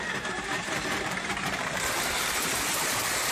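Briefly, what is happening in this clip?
A burning stock of consumer fireworks going off all at once.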